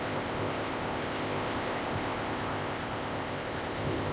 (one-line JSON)
{"title": "龜灣鼻, Lüdao Township - Next to the coast", "date": "2014-10-31 10:19:00", "description": "Next to the coast, sound of the waves, Traffic Sound\nZoom H2n MS +XY", "latitude": "22.64", "longitude": "121.49", "altitude": "11", "timezone": "Asia/Taipei"}